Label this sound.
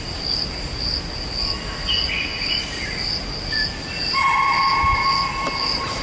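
insect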